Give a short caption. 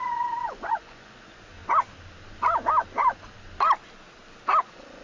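Small Maltese dog giving a long drawn-out whine.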